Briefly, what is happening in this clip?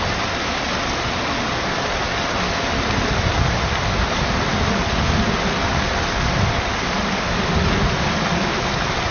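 Steady rushing outdoor background noise with an unsteady low rumble underneath.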